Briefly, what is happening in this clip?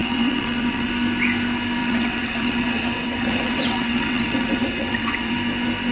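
Oil poured in a thin stream from a small glass bottle into a metal pan of oil, with faint clicks of the bottle, over a steady low electrical hum.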